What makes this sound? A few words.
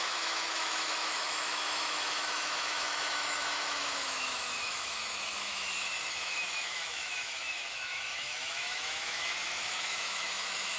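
electric drill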